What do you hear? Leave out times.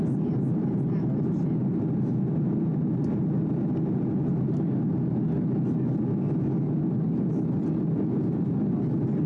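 Steady, loud cabin noise of an Airbus A330-200 airliner in flight, heard from a window seat over the wing: an unbroken rumble of engines and airflow, strongest in the low range, holding an even level throughout.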